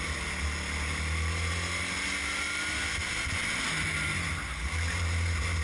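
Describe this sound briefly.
Racing go-kart engine heard from onboard the kart, running hard at full throttle, its revs climbing along the straights and falling away into the corners, over and over.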